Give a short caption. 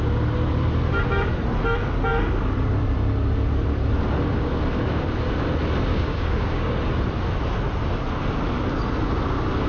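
Motorcycle riding through city traffic: the bike's engine running steadily under a heavy low wind rumble.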